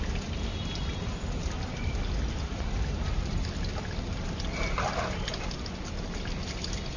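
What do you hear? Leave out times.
Rainwater dripping and pattering over a steady low rumble, with scattered small clicks and a few brief high chirps.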